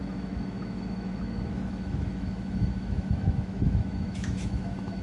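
Steady low mechanical hum with a thin high whine over it, with a few faint handling knocks and two short hisses about four and a half seconds in.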